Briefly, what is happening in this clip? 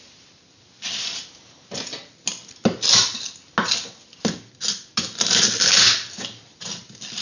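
Crisp deep-fried pig-ear crackling crunching: a long run of irregular, sharp crunches and cracks, some in quick clusters, with short pauses between.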